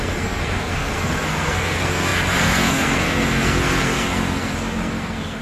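Steady road traffic noise, with a vehicle's engine hum swelling through the middle as it passes.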